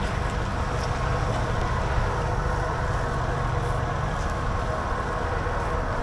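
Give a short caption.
Car engine running steadily at low revs as the car crawls through a deep off-road rut.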